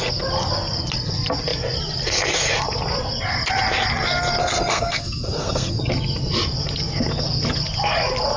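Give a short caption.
Close eating sounds of a man eating chicken and rice by hand: chewing, lip smacks and finger sucking, heard as many short clicks, over a steady high insect drone.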